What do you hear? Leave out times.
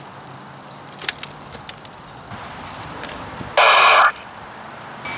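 CB radio: a few faint clicks.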